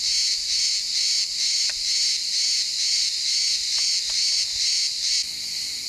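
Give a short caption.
A cicada singing.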